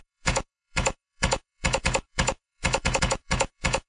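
Computer keyboard typing a short name: about a dozen separate keystroke clicks, unevenly spaced, some coming in quick runs of two or three.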